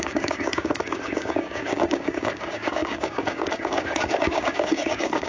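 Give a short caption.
Plastic toy animal figurines scraped and rapidly knocked against a wooden tabletop in a play fight.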